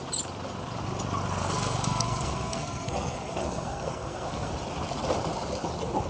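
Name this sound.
motorcycle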